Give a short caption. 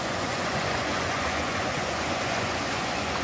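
Rushing water of a rocky mountain stream pouring down cascades and small waterfalls, a steady hiss with no other sounds.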